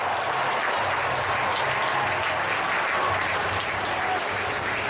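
Large arena crowd applauding at the end of a volleyball rally, a dense, steady patter of many hands clapping.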